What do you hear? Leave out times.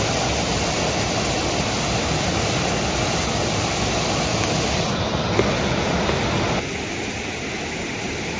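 Small forest waterfall and stream, a steady rush of falling and running water.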